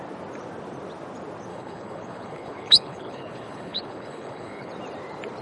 Wenderholm Regional Park, New Zealand - Dotterals
Waiwera, New Zealand, 6 September 2008